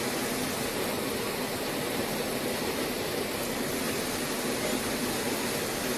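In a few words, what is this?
hiss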